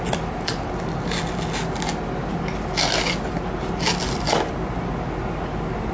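Cardboard tear strip of a blind box being picked at and pulled open: scattered scratching and rustling, a short tearing rip about two and a half seconds in, and one sharp click a little later, the loudest sound.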